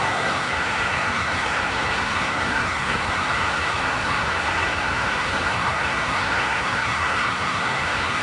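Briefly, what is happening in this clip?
Tracked asphalt paver's diesel engine running steadily while it lays asphalt.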